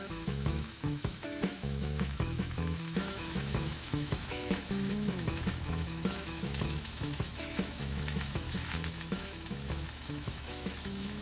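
Venison backstrap searing in a hot cast-iron skillet: a steady sizzle thick with small crackles and pops.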